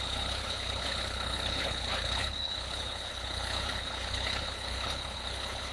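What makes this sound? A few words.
tractor engine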